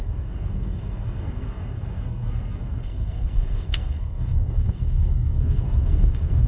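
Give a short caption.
Low, steady rumble of a car driving on a wet road, heard from inside the cabin.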